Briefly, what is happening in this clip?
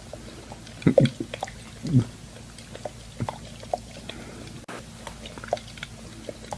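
A husky biting and licking at a drinking glass of water: many small clicks of teeth on glass.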